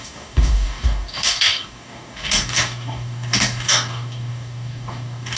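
Pull-chain speed switch of a Hampton Bay Landmark III Plus ceiling fan clicking several times, in pairs, as the chain is pulled and let go. About two and a half seconds in, the fan motor starts with a steady low electrical buzz that carries on.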